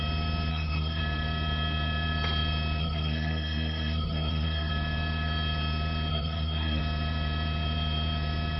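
Steady low electrical hum with several steady overtones, a faint click about two and a half seconds in.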